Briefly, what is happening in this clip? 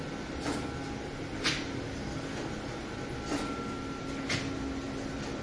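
Steady mechanical hum from an automatic lavash bread line's oven and conveyor.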